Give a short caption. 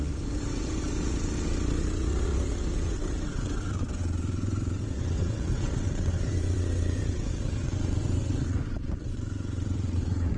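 Kawasaki KLX230's 233cc air-cooled single-cylinder engine running while the bike is ridden. Its pitch climbs through the gears and drops back at each shift.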